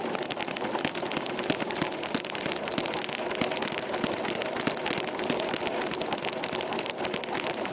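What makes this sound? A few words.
exercise machine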